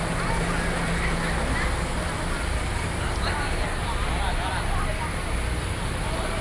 富基漁港, New Taipei City - fish market